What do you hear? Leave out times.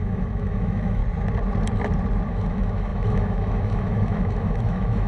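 Wind buffeting the microphone of a bicycle-mounted camera riding in a racing pack, a loud steady low rumble mixed with road noise. A few sharp clicks cut through it.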